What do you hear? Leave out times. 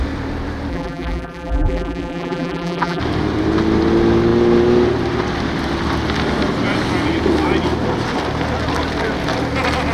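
Toyota GR Supra's turbocharged inline-six running at low speed as the car rolls past.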